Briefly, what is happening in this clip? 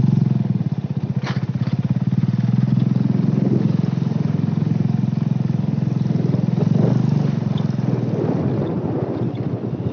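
Motorcycle engine running steadily while being ridden, heard from on the bike as a continuous low drone.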